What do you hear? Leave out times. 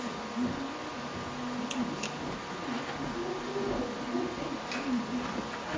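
A few faint, light clicks of small parts being handled in the fingers: a Delrin bearing block with its ball bearing and screw.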